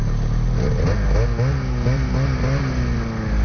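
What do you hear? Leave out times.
Ski-Doo Summit 850 E-TEC two-stroke snowmobile engine revving hard in repeated surges and dropping back between them, working under load in deep powder. Heard close up from the sled itself.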